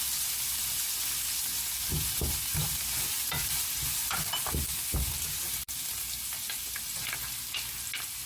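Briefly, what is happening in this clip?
Garlic, green onion and shrimp sizzling in a frying pan while being stirred, with a wooden spatula knocking and scraping against the pan now and then.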